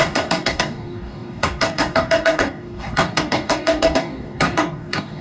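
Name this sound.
kitchen utensil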